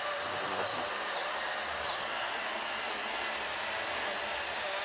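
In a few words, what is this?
chainsaw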